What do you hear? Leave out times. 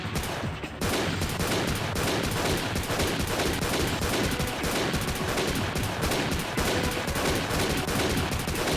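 Nonstop rapid gunfire from a shotgun and a pistol, shot after shot without a break.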